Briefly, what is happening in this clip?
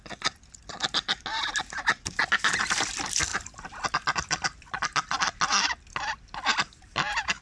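Domestic ducks quacking again and again in short calls.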